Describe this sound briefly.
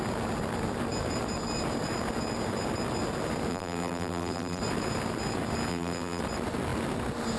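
Multicopter's electric motors and propellers droning steadily, picked up by the on-board camera, the hum wavering slightly in pitch as the throttle changes.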